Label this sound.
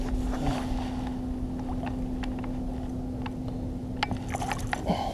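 fishing reel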